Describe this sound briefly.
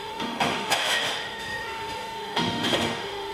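Hard clacks and knocks, about half a dozen at uneven intervals, from glass beer bottles and hand-operated labelling equipment being worked, over a steady machine hum.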